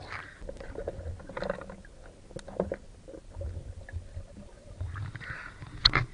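Muffled underwater river noise picked up by an action camera in its waterproof housing, a low rumble with small scattered clicks and knocks. A sharp water splash near the end as the camera breaks the surface.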